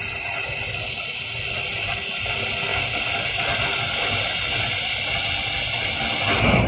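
Handheld laser welder running a weld along a thin sheet-metal corner joint: a steady, even hiss that cuts off near the end as the weld stops.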